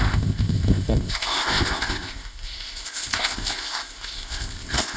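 Wind rumbling on the microphone, with a few short bursts of scraping and rustling.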